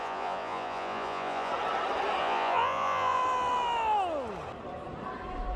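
Arena crowd cheering, then about two and a half seconds in one loud, close screamed yell that holds its pitch for over a second and then drops away.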